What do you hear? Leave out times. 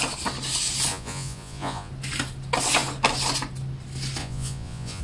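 Prop paper bills rustling and crinkling in short bursts as they are handled and slipped into a binder envelope, over a faint steady low hum.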